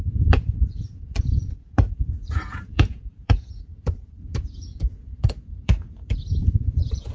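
Short-handled digging tool striking stony earth over and over, about two sharp blows a second, with dirt and gravel crunching between blows.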